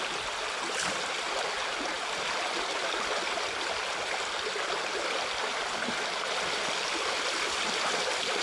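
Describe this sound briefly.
Water rushing steadily through a beaver dam, with a few splashes or knocks scattered through it.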